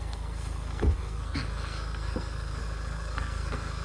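Mahindra Thar SUV engine idling steadily, with one sharp low thump about a second in and a few fainter knocks after it.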